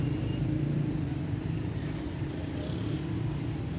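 Steady low engine rumble of motor traffic, running without a break.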